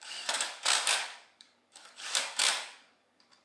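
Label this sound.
impact wrench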